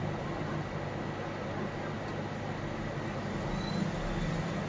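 Steady background noise with a low hum and a faint high steady tone, with no distinct events.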